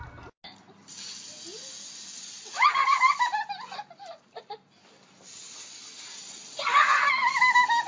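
Garden hose spray nozzle hissing in two bursts of about three seconds each, with a young girl's high squealing laughter over each burst.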